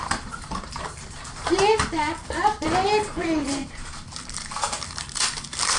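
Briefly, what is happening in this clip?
Hockey card pack wrappers crinkling and rustling as packs are torn open and the cards are handled, in a run of short, irregular crackles.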